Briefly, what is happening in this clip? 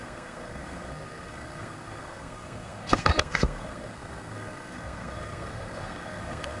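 Suzuki Gixxer motorcycle's single-cylinder engine running steadily while riding, with road noise.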